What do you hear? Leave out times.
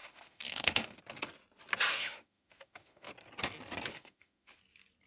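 Stiff clear plastic packaging tray being handled, giving irregular crackles and sharp clicks, with a few louder bursts.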